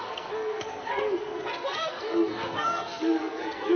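Basketball dribbled on a hardwood court during live play, with brief sneaker squeaks and voices from the players and crowd in the arena.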